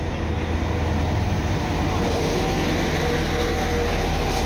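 Diesel passenger train's engine running with a low rumble and steady hum tones, growing louder over the first couple of seconds and then holding steady.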